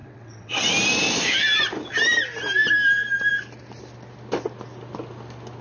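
Leaf blower switched on in a loud burst of about three seconds, starting about half a second in, then cut off; a sharp knock follows about a second later.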